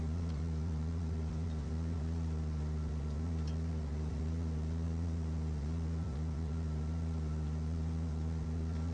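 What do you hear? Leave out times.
Fendt 820 Vario tractor's Deutz TCD 2012 six-cylinder diesel running steadily at constant revs, with a faint high whine held on one note.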